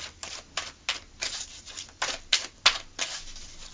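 A deck of tarot cards being shuffled by hand, overhand: an irregular run of light card slaps and clicks, about three a second.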